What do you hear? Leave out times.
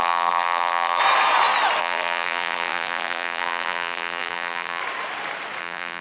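A large crowd in an arena applauding and cheering, with shouting voices over the clapping.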